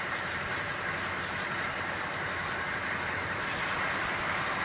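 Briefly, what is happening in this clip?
Sanding on a yacht's hull, in two stretches.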